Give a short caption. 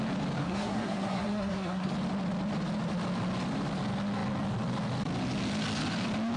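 Engines of a pack of banger racing cars running hard around an oval, several engines overlapping, their pitch rising and falling as the cars accelerate and lift off.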